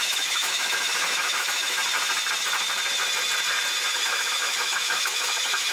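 Milwaukee M18 cordless drill running steadily under load, its bit boring through a semi truck's steel frame rail, with a constant high whine over the grinding of the cut. It stops suddenly right at the end.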